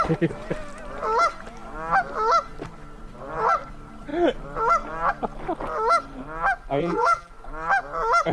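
A flock of Canada geese honking repeatedly, several birds calling over one another in quick two-part honks, agitated by a dog swimming toward them.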